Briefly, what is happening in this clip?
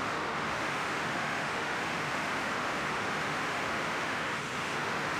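A loud, steady rush of airflow and electric motor noise picked up by a camera riding on an FPV Raptor RC plane in flight.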